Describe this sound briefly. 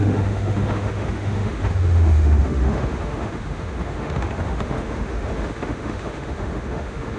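Chevrolet S10 pickup's four-cylinder engine running under load.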